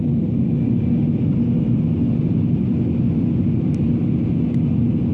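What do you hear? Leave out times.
Steady cabin drone of an Airbus A320 in flight, heard at a window seat: jet engine and airflow noise with a low hum and a faint high whine.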